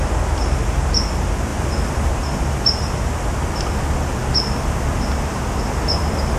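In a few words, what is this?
cricket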